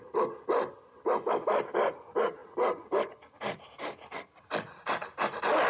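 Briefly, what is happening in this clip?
Gorilla calling.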